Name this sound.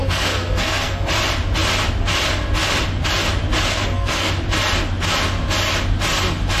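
air pump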